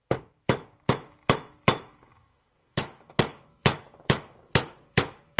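Hammer tapping a metal drift to drive the governor pin into a Honda GX160's aluminium crankcase: five quick taps about two and a half a second, a pause of about a second, then seven more, each tap ringing briefly.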